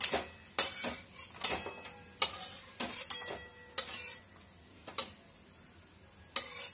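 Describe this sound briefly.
A spatula scraping and clanking against a metal kadai as fried coconut pieces are scooped out of the hot oil.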